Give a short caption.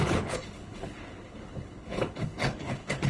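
Scissors cutting the packing tape along a cardboard box's seam, a run of uneven scrapes and clicks.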